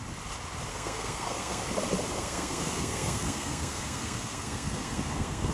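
Water rushing and splashing as a Mitsubishi Pajero SUV ploughs through a shallow river, with wind buffeting the microphone.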